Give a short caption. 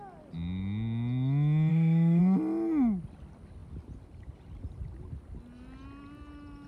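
A cow mooing.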